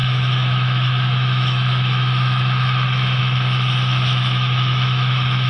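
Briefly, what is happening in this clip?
New Holland combine harvester running steadily as it cuts rice: an unchanging low engine hum under a constant higher machinery hiss.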